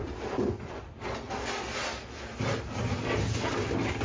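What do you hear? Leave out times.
Old sheet vinyl flooring being pulled up off the subfloor and handled: scraping and crackling rustle with several sharp knocks.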